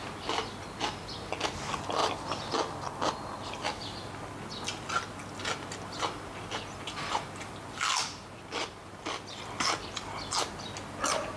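Close crunching and chewing of a raw green vegetable stalk: irregular crisp crunches with wet chewing between them, the loudest crunch about eight seconds in.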